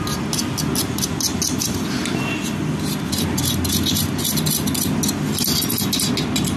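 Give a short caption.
A flat paintbrush scrubbing over a battery charger's printed circuit board.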